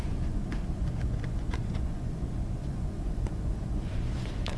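Steady low background rumble, with a few faint clicks scattered through it.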